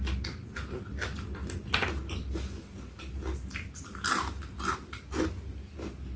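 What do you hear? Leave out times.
Close-miked chewing of a mouthful of rice and fried tempeh: an irregular run of mouth clicks, smacks and small crunches.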